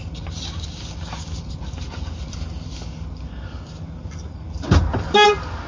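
Low steady hum in a truck cab, with faint sounds of eating. About four and a half seconds in there is a dull thud, then a brief, loud high-pitched squeak-like sound.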